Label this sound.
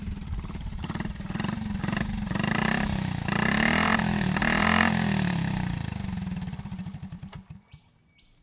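motorcycle engine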